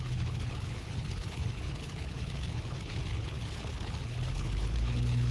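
Heavy rain pelting a car's windshield and roof, heard from inside the cabin, over the steady hum of the engine and tyres on a wet road. The engine hum grows louder near the end.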